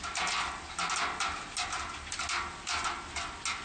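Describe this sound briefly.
Light rain.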